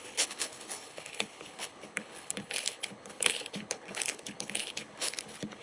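Fingers pressing and kneading fluffy, airy slime in a plastic tub: faint sticky crackling and popping, a scatter of sharp pops that grows busier from about halfway through.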